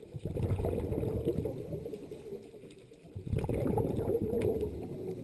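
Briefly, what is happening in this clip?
Scuba regulator underwater.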